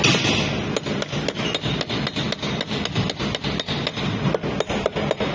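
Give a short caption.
Hammer tapping a flat steel scraper blade to work it in along a reefer container's detached PVC door frame.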